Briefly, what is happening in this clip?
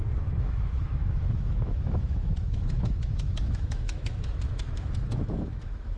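Wind buffeting the microphone of a camera riding on a moving bicycle, a loud, steady low rumble, with a few knocks from the ride over paving. Later on comes a quick run of light ticks.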